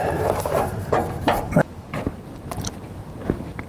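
A large sheet of cardboard being handled and pressed flat against a shotgun pattern plate. It makes an irregular run of short crinkles, taps and scrapes.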